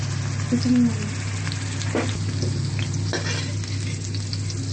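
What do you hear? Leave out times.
Raw papaya slices sizzling in hot oil in a wok, with a few sharp metal clinks and scrapes of a spoon against the wok as the pieces are lifted out of the oil.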